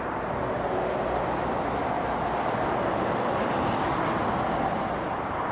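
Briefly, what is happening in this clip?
Lorries and cars passing on a dual carriageway: steady tyre and engine noise that swells and eases as each vehicle goes by.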